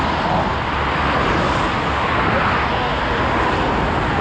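Steady motorway traffic noise: a continuous rush of tyres and engines from passing cars.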